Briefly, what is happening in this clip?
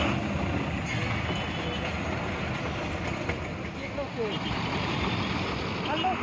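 Steady engine and road noise of an MSRTC Ashok Leyland ordinary bus under way, heard from a seat by an open window.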